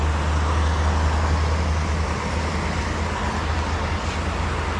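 Steady low rumble with an even hiss: water running below the dam.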